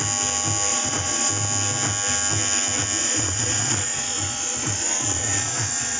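Coil tattoo machine buzzing steadily as the needle works into the skin.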